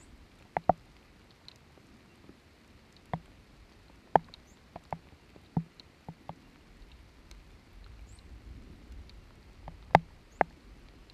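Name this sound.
raindrops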